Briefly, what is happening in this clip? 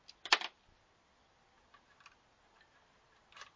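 Scattered light clicks and taps of a small screwdriver on the screw and plastic coupler box of an HO-scale model locomotive as the screw is backed out.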